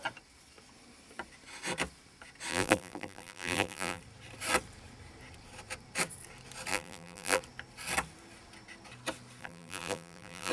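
Firmer chisel paring lime wood by hand: a series of short, irregular scraping cuts as a sawn edge is cleaned up.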